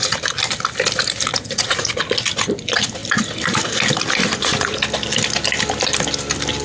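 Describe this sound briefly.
A dog eating a wet meal of chicken, pasta and beans from a plastic bowl: rapid wet smacking, chewing and licking.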